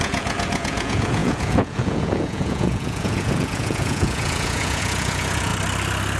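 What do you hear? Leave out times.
Vintage tractor engines running as a line of tractors drives past on the road.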